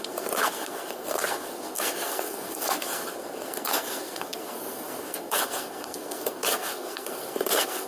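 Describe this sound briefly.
Knife blade whittling a small piece of wood held in gloved hands.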